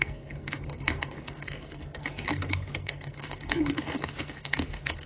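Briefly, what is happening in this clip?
A thin wooden stick stirring a thick mix of shampoo and salt in a small plastic tub.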